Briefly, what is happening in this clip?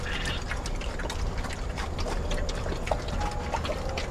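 Pigs eating soft donuts off the ground: wet chewing and smacking, with many quick irregular clicks.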